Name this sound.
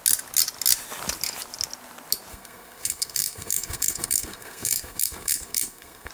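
ratchet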